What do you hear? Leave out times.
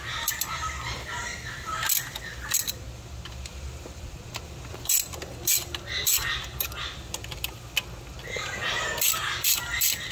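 Hand ratchet wrench clicking in short runs of quick clicks with pauses between them, as the two screws holding a BMW B48's high-pressure fuel pump are loosened evenly.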